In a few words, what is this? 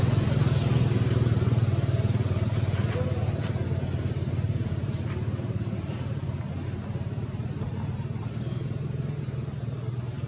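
vehicle engine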